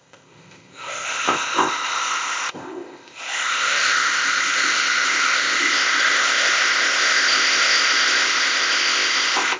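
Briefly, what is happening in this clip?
Cordless drill spinning a wad of fishing line to strip it off several reels at once.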